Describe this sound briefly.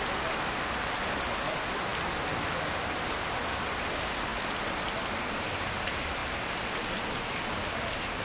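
Heavy rain pouring onto a wet paved square, a steady hiss of drops splashing on stone and standing water, with a few sharper single drop hits now and then.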